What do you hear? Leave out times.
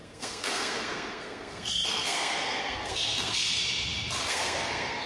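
Squash rally.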